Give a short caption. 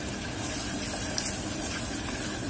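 Garlic sizzling gently in melted butter in a stainless steel saucepan, a steady soft hiss. A wooden spoon knocks lightly against the pan a few times.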